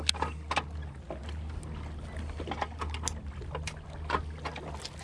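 Wind rumbling on the microphone, with scattered sharp clicks from a baitcasting reel being handled and adjusted as it is set up with new line.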